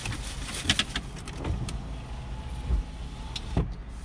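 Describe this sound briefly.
Car interior while driving off: a steady low engine and road rumble.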